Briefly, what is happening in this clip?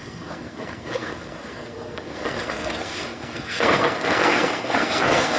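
A backpack being rummaged through by hand: fabric rustling and zipper sounds.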